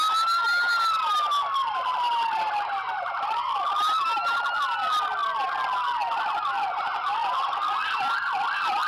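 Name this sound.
siren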